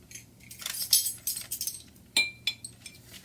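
A spoon clinking and scraping against a jar while coconut oil is measured out by the tablespoon: a few light taps, with one sharp ringing clink about two and a half seconds in.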